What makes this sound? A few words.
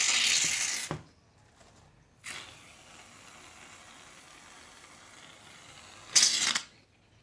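aerosol can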